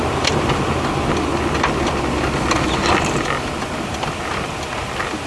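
Car cabin noise while driving: a steady low engine and road hum, with two sharp clicks about half a second and two seconds in and a few fainter ticks soon after.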